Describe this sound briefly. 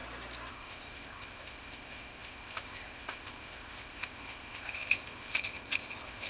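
An old pocket watch ticking, with several bursts of its metal chain clinking and jangling as a cat bats and drags it; the chain clinks are the loudest sounds.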